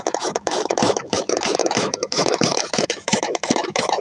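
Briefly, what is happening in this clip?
Carrots being grated by hand on a flat metal grater.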